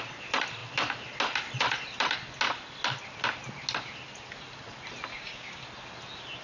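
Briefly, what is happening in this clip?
A hammer knocking on scrap wood boards.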